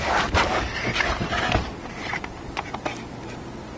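A cardboard box lid being opened and the box handled: a few soft scrapes and taps in the first two seconds, then quieter.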